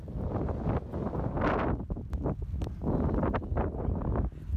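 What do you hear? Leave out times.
Strong, gusty blizzard wind buffeting a phone's microphone.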